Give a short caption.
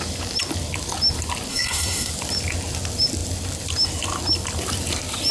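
Close-miked eating sounds of grilled clams: wet chewing and slurping, with sharp clicks of wooden chopsticks.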